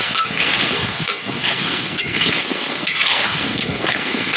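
Shredded cabbage, peas, beans and carrot sizzling as they are stir-fried in a large metal wok, the spatula scraping through them and knocking against the pan roughly once a second.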